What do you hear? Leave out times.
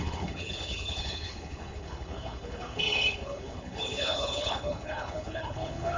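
Background noise: a steady low rumble with faint voices and several short high-pitched tones, of the kind heard from street traffic with horns.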